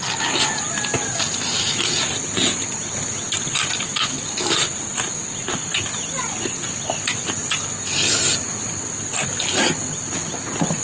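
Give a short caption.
Scattered crinkling of a plastic bag, clicks and handling noises as food is unwrapped and eaten by hand, over a steady faint high-pitched whine.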